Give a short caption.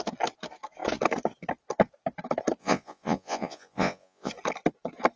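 Rock pigeons pecking at peanuts and seed on a hard tabletop close to the microphone: rapid, irregular taps and clicks, with a couple of louder, busier flurries.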